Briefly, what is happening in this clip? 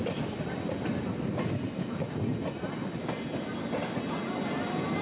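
Duronto Express passenger coach rolling slowly through a station, heard from its open doorway.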